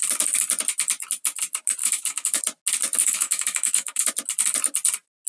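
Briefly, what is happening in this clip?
Dense, rapid crackling clicks, like very fast typing, that cut off abruptly into short silences several times.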